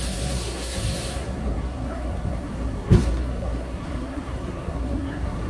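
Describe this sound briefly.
Inside a JR 123 series single-car electric train pulling away: a steady running rumble with a motor whine that rises slowly in pitch as the train gathers speed.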